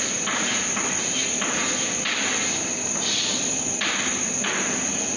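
Chalk writing on a blackboard: about five short scratchy strokes, each starting with a tap and fading quickly. Behind them runs a steady high-pitched chirring of crickets.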